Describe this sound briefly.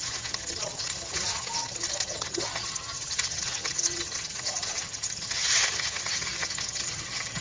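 Slices of pork sizzling on the wire rack of a round tabletop grill, a steady hiss of fat and juices hitting the heat, swelling briefly several times.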